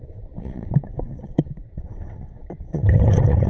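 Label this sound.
scuba bubbles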